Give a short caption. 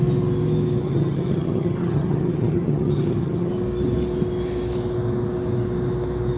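Steady low background hum with a constant mid-pitched tone over a faint rumble.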